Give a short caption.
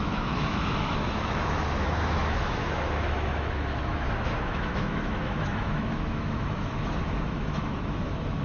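Continuous road-vehicle noise: engines running with a steady low hum over a wash of traffic sound.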